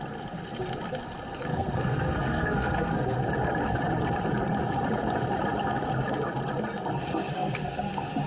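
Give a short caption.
Scuba breathing through a regulator, heard underwater.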